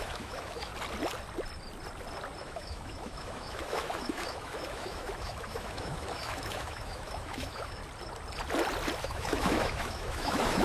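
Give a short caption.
Water swishing and gurgling around a small boat moving slowly through calm water.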